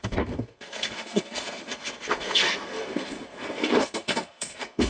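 Cardboard and foam packing rustling and scraping, with scattered knocks and clicks, as an electric outboard motor is lifted and handled out of its box.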